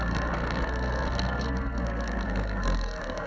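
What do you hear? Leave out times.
Honda ATC70 three-wheeler's small four-stroke single-cylinder engine running while it is ridden.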